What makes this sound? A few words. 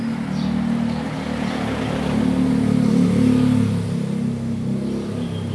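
vehicle engine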